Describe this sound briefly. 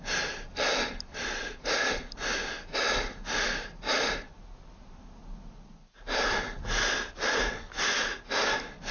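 A person breathing deep and fast.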